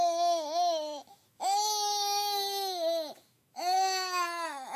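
Baby vocalizing: three long, loud, drawn-out calls, each about a second and a half, with short pauses between; the last one wavers and breaks near its end.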